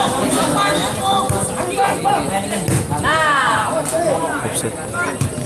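Open-air football match sound: players' voices calling across the pitch, with one sharp thud of a ball being kicked about two and a half seconds in, followed by a shout.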